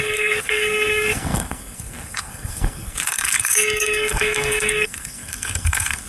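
Telephone ringback tone heard through a phone's earpiece while an outgoing call rings unanswered: a steady low tone in double pulses, two double rings about three seconds apart.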